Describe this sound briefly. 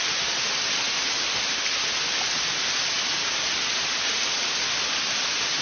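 Waterfall pouring over rock right beside the microphone: a steady, loud hissing rush of falling water.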